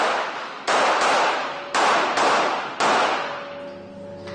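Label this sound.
pistol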